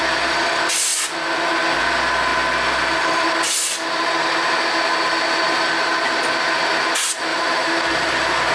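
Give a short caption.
Milling machine running while machining a small steel part, heard in several short takes with abrupt changes between them.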